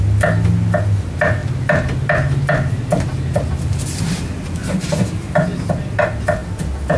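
Kitchen knife chopping on a wooden cutting board: a run of sharp, uneven knocks, about a dozen in all, with a pause of a second or two midway.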